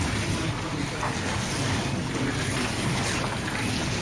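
Slot cars racing on the track: a steady electric whir with pickup and tyre noise, swelling as cars pass close, loudest about three seconds in.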